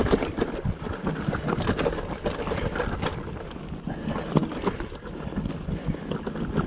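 Scott mountain bike rolling down rocky singletrack: tyres crunching over loose gravel and stone, with the bike rattling and knocking in frequent irregular clicks over the rocks. Wind rumbles on the microphone.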